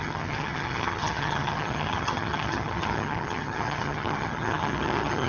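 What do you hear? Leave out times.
HO scale model train rolling slowly along the track: wagon wheels click faintly over the rail joints over the quiet whir of the Frateschi NZR DA locomotive's motor.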